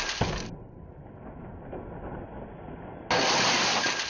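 Tempered safety glass shower panel struck with a hammer and shattering: a loud burst of breaking glass with a sharp hammer knock in it, a rush of crumbling pieces falling, then a second loud burst of shattering glass near the end.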